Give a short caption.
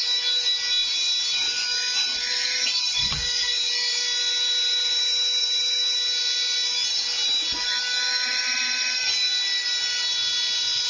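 Bergmann Tornado 12V handheld car vacuum cleaner, with a copper-core motor, running with a steady high whine as it is worked over the seat and floor mat.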